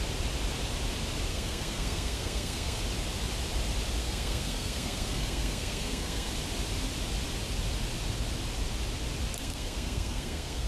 just sitting behind a little house, on the floor, under a tree, listening to the wind and a few leaves falling down
(SD702, SL502ORTF)